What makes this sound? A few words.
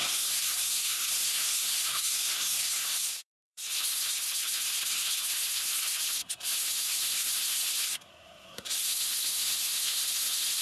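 sanding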